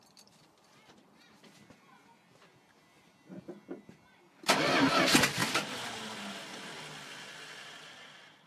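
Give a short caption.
1977 Dodge M882 pickup's 318 V8 engine starting.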